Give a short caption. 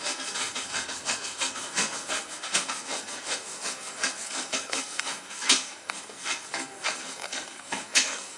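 Bolts and nuts being fitted and tightened by hand on a trike's steel tube frame: an irregular run of small metal clicks and scrapes.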